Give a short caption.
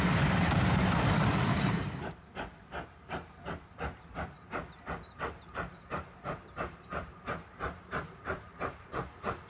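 A rake of passenger coaches behind the GWR Modified Hall steam locomotive Foremark Hall rolls past close by: a heavy rumble with many sharp wheel clicks over the rail joints, plus steam hiss.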